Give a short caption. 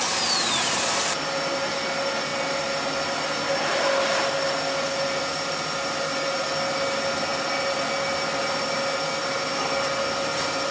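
CNC router machinery running steadily in a workshop, a constant hum and whine over a hiss, typical of the spindle and vacuum hold-down running.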